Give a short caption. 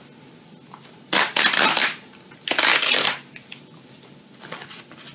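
Cardboard pull-tab tear strip ripped open along the edge of a cardboard box in two short pulls, after a light tap on the box.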